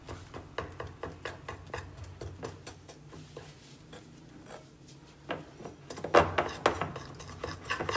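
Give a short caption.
Metal spoon clinking against a glass bowl.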